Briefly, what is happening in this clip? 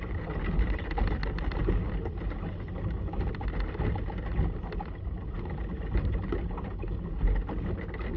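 Motorboat on choppy water: a steady low engine rumble mixed with wind buffeting and irregular water slaps against the hull.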